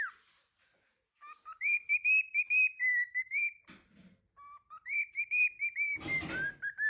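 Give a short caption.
Pet cockatiel whistling a tune: runs of short clear notes, most held near one pitch, with a few downward swoops, in phrases broken by pauses.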